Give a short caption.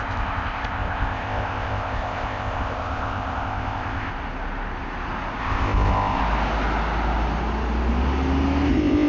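Steady road traffic rumble on a wide city avenue.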